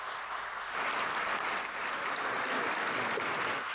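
Applause from a group of people, a dense patter of clapping that swells about a second in and eases near the end. It greets a reported rocket stage separation.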